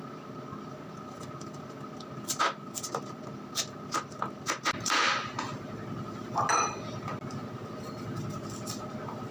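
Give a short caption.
Kitchen knife chopping carrot and potato on a plastic cutting board: runs of sharp taps, several quick cuts at a time, in three bouts with pauses between. A steady hum runs underneath.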